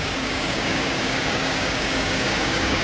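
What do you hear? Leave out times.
Steady loud rushing hiss with a faint low hum under it, slowly growing a little louder.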